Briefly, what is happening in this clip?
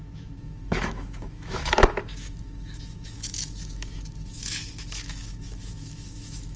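Dry floral foam blocks with a chalky purple coating being squeezed and crushed by hand, a crisp crunching and crackling. A couple of sharp snaps come first.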